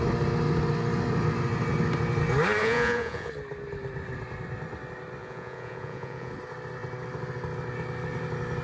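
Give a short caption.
Ski-Doo 600RS snowmobile's two-stroke engine idling.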